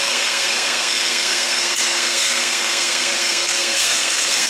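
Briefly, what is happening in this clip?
Table saw with a dado head running steadily with a high whine.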